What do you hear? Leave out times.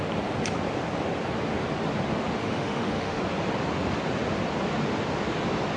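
Mountain river rushing over rocks in small rapids, a steady loud wash of water.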